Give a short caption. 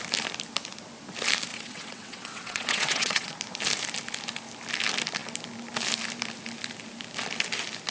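Thin clear plastic packaging crinkling in repeated bursts as hands squeeze and handle a squishy toy inside its bag and wrapper.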